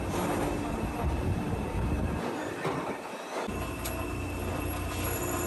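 Drill press running as a fan rotor is machined on it: a steady motor hum with brief metal-on-metal scrapes, and a thin high squeal from about four seconds in.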